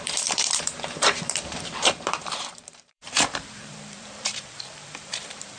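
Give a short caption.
Clear slime packed with white cubes squeezed in the hands, giving a quick run of loud crackles and crunches.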